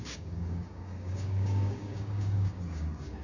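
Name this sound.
sanding file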